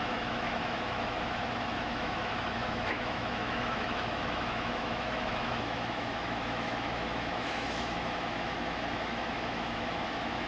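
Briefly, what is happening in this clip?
Vertical milling machine running, a steady machine noise with a constant mid-pitched whine and no change in level.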